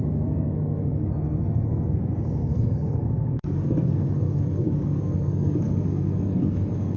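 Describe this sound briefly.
Cabin noise of a diesel express train (Limited Express Hokuto) running along the line: a steady low drone from the diesel engines under the floor mixed with the rumble of wheels on rail.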